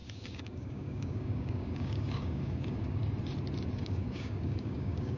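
Steady low background rumble, with a few faint light clicks and rustles from wooden chopsticks picking a slice of kimbap off its wrapper.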